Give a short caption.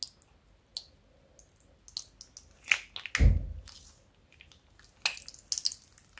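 Pink slime squeezed out of a plastic piping bag into a bowl of slime.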